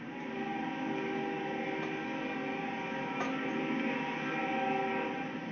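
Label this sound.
train horn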